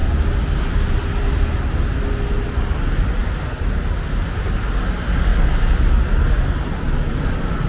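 Steady, low rumble of city street traffic.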